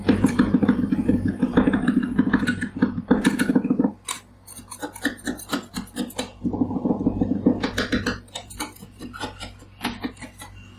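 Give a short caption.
Two metal spatulas chopping blueberries and cream against the frozen steel plate of a rolled-ice-cream pan, with a steady low hum underneath.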